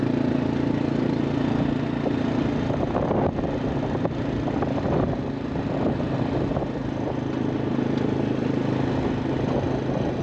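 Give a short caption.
Honda Foreman quad bike's single-cylinder four-stroke engine running as the quad is ridden along.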